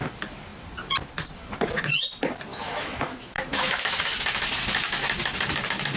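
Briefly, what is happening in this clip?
Squeegee and blade scraper worked over wet, soapy car window glass: scraping strokes, light clicks and a brief squeak.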